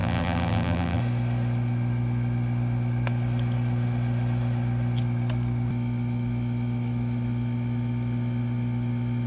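Steady low electrical hum from the bench equipment with a faint hiss behind it, and a few faint light ticks in the middle.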